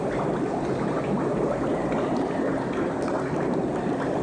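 Thick bentonite mud in a large vat bubbling and plopping as bursts of compressed air break through its surface: Rauschenberg's sound-activated mud sculpture "Mud Muse". The bubbling is steady and dense, with scattered sharper plops.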